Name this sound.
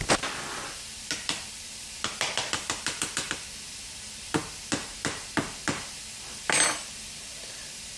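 taps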